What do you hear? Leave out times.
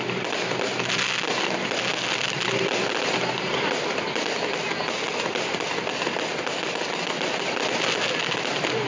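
Aerial fireworks display.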